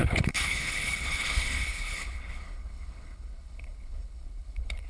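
Water splashing and sloshing around an underwater action camera for half a second, then a cut to a steady low rumble of wind and water rushing past the camera's waterproof housing as a kiteboard rides across the water, with a hiss that fades after about two seconds.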